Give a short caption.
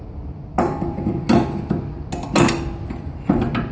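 Steel snow-blade bracket and its quick-disconnect pin clanking as they are handled and fitted, about half a dozen irregular metallic knocks and clinks, some ringing briefly.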